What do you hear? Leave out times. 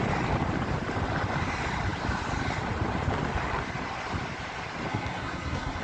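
Steady noise of a car driving slowly.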